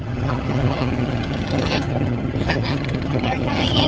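Go-kart engine running as the kart drives along, a steady low rumble that gets louder in the first half-second.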